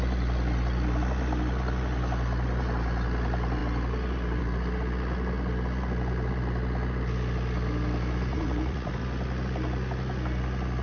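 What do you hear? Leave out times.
Heavy diesel engine of earthmoving machinery running steadily under work.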